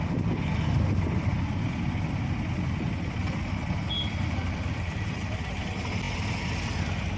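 Auto-rickshaw engine running steadily as the three-wheeler drives along a city road, heard from inside the open cab with road and traffic noise around it.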